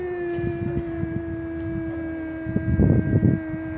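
A single long steady tone, sagging slightly in pitch, held for about four seconds over the low engine rumble of a coach pulling in, the rumble swelling about three seconds in.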